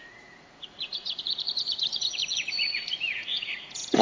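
Forest birds singing, with a fast run of high chirps, then about four seconds in a single loud gunshot.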